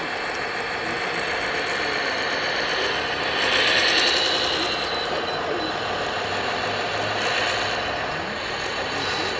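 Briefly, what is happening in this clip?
Radio-controlled O&K model hydraulic excavator and model truck running, a steady motor and pump whir with a high whine.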